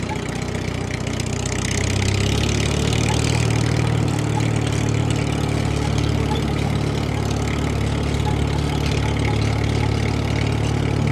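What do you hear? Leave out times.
Tractor engine running steadily.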